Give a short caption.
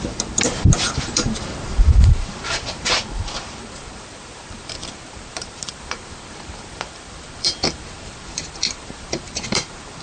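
Small screwdriver picking and prising at a circlip in the bore of a classic Mini's clutch master cylinder held in a vise.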